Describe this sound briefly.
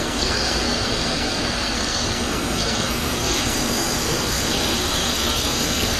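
Night insects singing.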